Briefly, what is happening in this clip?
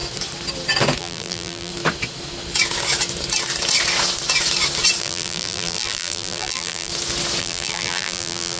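Water running into a plastic bowl of Napa cabbage in a sink.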